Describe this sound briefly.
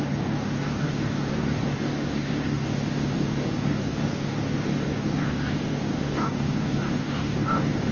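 A car idling with a steady low hum inside the cabin.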